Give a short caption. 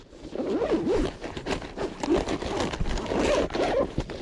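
A zipper is drawn around a soft-bait binder case to close it, a long scratchy run of sound.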